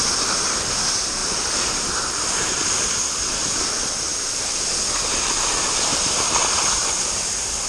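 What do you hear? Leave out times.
Wind buffeting a helmet camera's microphone.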